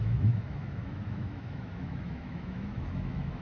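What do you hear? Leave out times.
Sports car engines running hard on the street, a steady low rumble throughout.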